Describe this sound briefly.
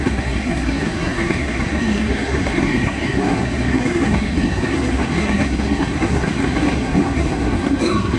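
Freight train cars, tank cars and covered hoppers, rolling past at speed.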